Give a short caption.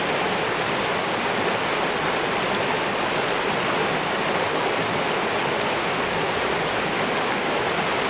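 Shallow river rapids rushing steadily over and between rocks and boulders: an even, unbroken rush of whitewater.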